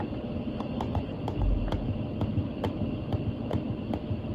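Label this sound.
remote control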